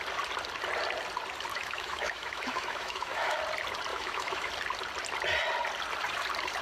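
Stream water running and trickling steadily, with small irregular splashes and one short louder splash about five seconds in.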